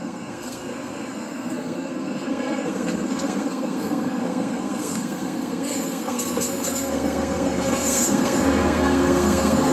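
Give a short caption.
Commuter train coaches rolling along the rails past the platform.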